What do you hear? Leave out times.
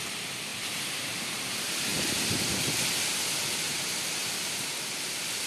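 Kalbaishakhi (nor'wester) storm: heavy rain and gusting wind making a steady loud hiss, with low rumbles that swell and fade several times.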